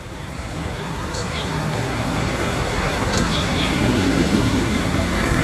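Outdoor countryside ambience fading in, with a small bird giving a short high call that slides steeply down in pitch, repeated a few times about two seconds apart.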